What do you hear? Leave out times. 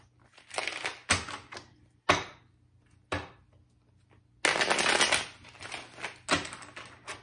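A tarot deck being shuffled by hand.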